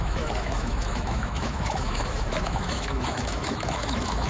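Saddle horses walking on a muddy, leaf-strewn forest track, their hooves giving scattered soft steps in the mud and leaves, under a steady low rumble on the microphone.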